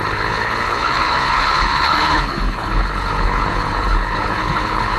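Motorcycle engine pulling under throttle. Its pitch climbs for about two and a half seconds, drops suddenly, then climbs again.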